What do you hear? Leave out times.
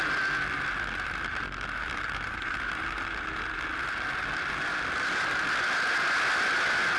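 Sprint car engine heard onboard at racing speed on a short dirt oval. It runs hard and swells.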